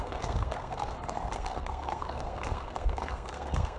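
Hooves of several horses and ponies clip-clopping at a walk on an asphalt street, many strikes overlapping in an irregular patter.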